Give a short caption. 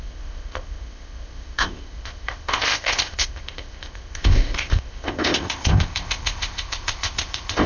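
Metal spoons clicking and scraping against each other and a non-stick frying pan as a lump of miso is worked off a spoon into the seasoning liquid.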